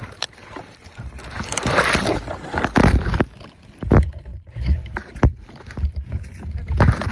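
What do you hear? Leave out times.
Clothing rubbing and brushing against a phone's microphone in loud, irregular bursts as the person scrambles through brush, with pauses between the bursts.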